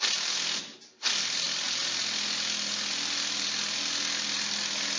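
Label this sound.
ratchet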